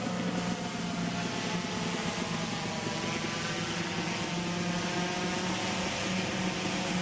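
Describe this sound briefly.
Porter OctaQuadPlane drone flying overhead, its propellers giving a steady drone with a slightly wavering hum.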